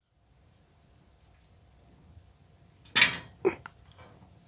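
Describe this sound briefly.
Metal clattering and scraping from aluminium-profile frame parts and a linear bearing block on its rod being handled, in short uneven bursts.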